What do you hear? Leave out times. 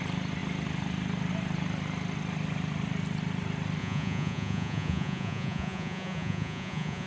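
An engine runs at a steady low hum throughout, without revving or changing pitch.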